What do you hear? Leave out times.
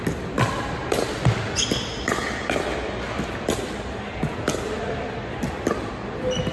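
A pickleball rally: about a dozen sharp pops of paddles striking the plastic ball at irregular intervals, with the ball bouncing on a hardwood gym floor, ringing in a large gym.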